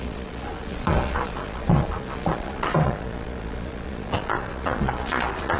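Table tennis ball knocking on the table about once a second, three or four times, then a quick run of ball-on-bat and ball-on-table clicks from about four seconds in as a rally gets going.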